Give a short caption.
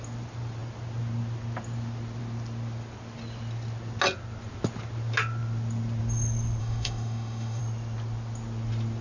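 Light metallic clicks and clinks of a hand tool, screws and the muffler being handled as the exhaust is taken off a Husqvarna 350 chainsaw.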